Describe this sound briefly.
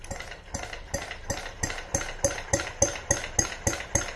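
A scale-model horizontal mill engine, a gas-fuelled single-cylinder stationary engine, running at slow speed.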